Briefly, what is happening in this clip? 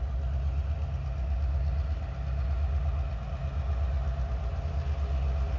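TasRail 2050-class diesel-electric locomotives 2051 and 2054 running as they haul a loaded coal train.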